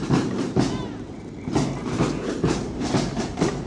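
Marching drum band of children's snare drums and a bass drum beating a quick, steady rhythm, thinning briefly about a second in.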